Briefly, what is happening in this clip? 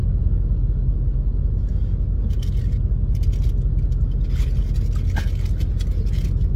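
A person biting and chewing a crisp, watery lillypilly fruit.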